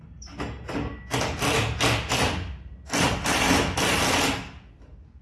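A wood-framed greenhouse wall panel being worked into its opening: several short scrapes and knocks of wood against the frame, then one longer scrape about three seconds in.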